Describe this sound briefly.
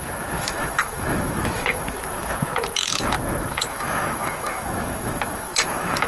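Socket ratchet and extension working the cam cap bolts on a Kawasaki Z750 cylinder head: scattered metallic clicks and taps, with a few short ratcheting bursts.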